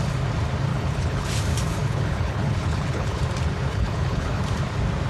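Steady low background rumble, with faint rasps of masking tape being pulled from the roll, the clearest about a second in.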